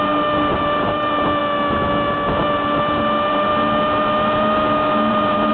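Electric motor and propeller of a small RC flying wing in flight, heard from a camera mounted on the wing: a steady whine holding one pitch with a slight dip about two seconds in, over a rush of wind noise.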